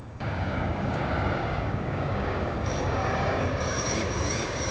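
DJI Phantom 4 quadcopter's motors and propellers spinning at idle on the ground, a steady whir that starts abruptly about half a second in. A thin high whine joins about three seconds in.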